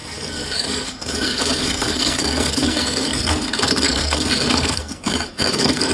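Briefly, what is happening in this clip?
Hand-cranked stainless-steel coconut grater shredding the white flesh of a coconut half: a continuous rasping scrape as the turning serrated head cuts into the meat, with a few brief breaks.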